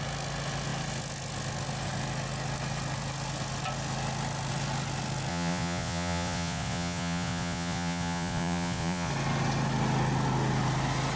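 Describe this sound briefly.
Grillo Climber 9.22 ride-on mower's 22 hp engine running steadily while the mower cuts tall, dry grass on a slope.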